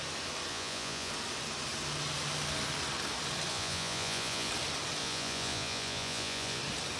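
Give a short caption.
MPC-era Lionel Blue Comet O-gauge locomotive and passenger cars running on three-rail track.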